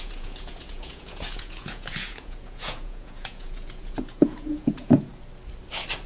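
A dog eating kibble mixed with a wet topper from a stainless steel bowl: rapid crunching and clicking, with a few louder knocks against the bowl around four and a half seconds in.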